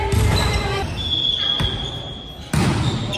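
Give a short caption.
Volleyball rallies in a gymnasium: repeated sharp hits of the ball on hands and on the hard court, echoing in the hall, with short high shoe squeaks on the floor. Players shout and call out during the play several times.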